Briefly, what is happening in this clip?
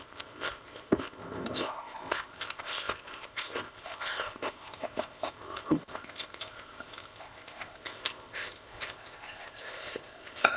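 Eating sounds: chewing rice, with chopsticks clicking and scraping against ceramic rice bowls in quick, irregular taps.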